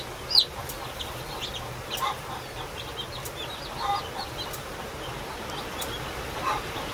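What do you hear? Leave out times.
Newly hatched chicks peeping.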